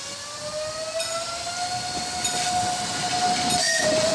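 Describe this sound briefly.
CAF-UTA 3700 electric light-rail unit pulling away from a station: its electric drive whines, rising in pitch.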